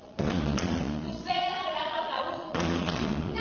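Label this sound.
thud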